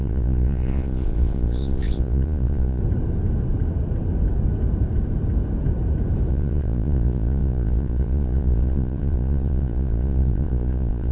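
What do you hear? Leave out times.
Steady low rumble of a stopped vehicle idling, with traffic passing through the intersection.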